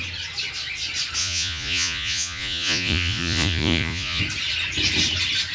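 A colony of small finches chirping and twittering, many calls overlapping continuously. A sharp knock sounds right at the start.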